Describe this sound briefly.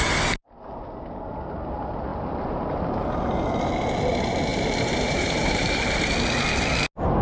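Loud, steady rushing-water din echoing through an indoor water park.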